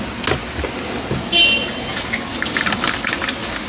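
Handling clicks of multimeter probes and leads on a motherboard: one sharp click about half a second in, then a cluster of small light clicks and taps around the three-second mark.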